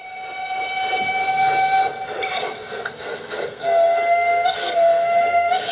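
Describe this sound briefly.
Garden-scale model steam locomotive's sound unit blowing its whistle.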